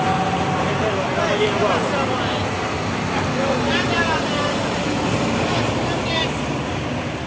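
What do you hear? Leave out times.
Motor vehicle engines running close by in street traffic, under indistinct voices.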